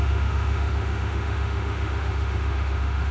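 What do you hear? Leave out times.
ZCU-30 diesel-electric locomotive's engine running with a deep, steady rumble.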